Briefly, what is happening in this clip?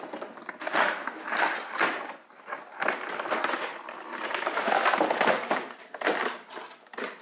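A cardboard toy box being opened and its clear plastic tray slid out: irregular rustling, scraping and crinkling of cardboard and plastic packaging, with a few sharp clicks.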